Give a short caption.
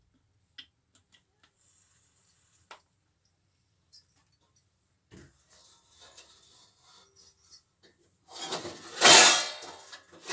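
Metal kitchen utensils clattering and clinking as they are rummaged through. A few light clicks come first.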